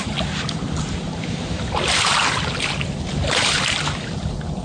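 Water splashing in short surges, about two seconds in and again at three and a half seconds, as a hooked blue catfish thrashes at the surface close to the bank, over a low steady rumble.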